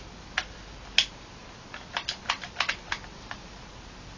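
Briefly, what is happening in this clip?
Light plastic clicks and taps from a Nerf Nitefinder toy blaster being handled.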